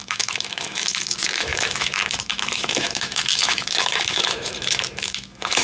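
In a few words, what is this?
card pack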